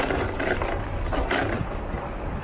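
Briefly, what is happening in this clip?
Steady low rumble of riding along a street, with a few sharp clicks or knocks.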